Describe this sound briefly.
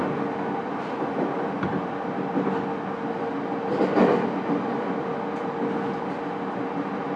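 JR East E231 series commuter train heard from inside a motor car, running with a steady rumble and a few sharp knocks from the wheels over rail joints.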